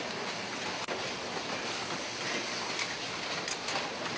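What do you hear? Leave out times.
Automated syringe assembly machinery running: a steady, dense mechanical clatter made of many small rapid clicks and rattles.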